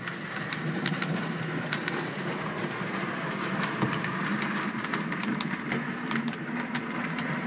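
HO-scale Mantua 2-6-0 Mogul model steam locomotive running slowly along the track. Its small electric motor and gearing give a steady whir, with light clicking of the wheels over the rails. The sound cuts off near the end as the locomotive stops.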